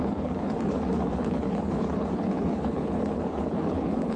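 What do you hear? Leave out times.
Rocket motor test firing.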